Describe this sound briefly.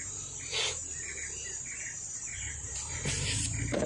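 Insects buzzing steadily at a high pitch, with a few sharp knocks and rustles from handling.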